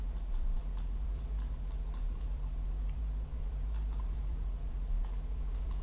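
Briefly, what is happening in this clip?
Scattered light clicks from a computer mouse and keyboard over a steady low hum.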